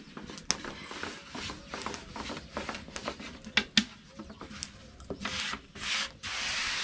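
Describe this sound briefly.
Dough being rolled out thin with a wooden rolling pin on a board.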